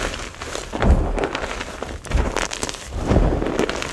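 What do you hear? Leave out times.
Hands crushing and crumbling blocks of gym chalk in a bowl of chalk powder: irregular crunching and crumbling, with several sharp snaps as pieces break off.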